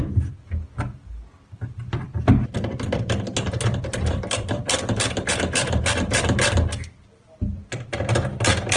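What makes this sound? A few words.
screwdriver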